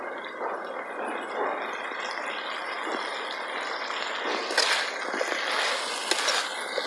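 Chicken and masala sizzling in a steel kadai while a perforated steel ladle stirs it, scraping and clinking against the pan, with a few sharper clinks about five and six and a half seconds in.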